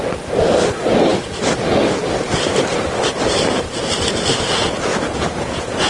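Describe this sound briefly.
Horse breathing and blowing through its nostrils in irregular short bursts.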